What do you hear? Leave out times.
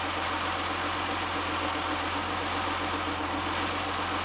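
SUV engine idling steadily with the hood up, carrying a weird noise that the mechanics take for a worn transmission input shaft bearing.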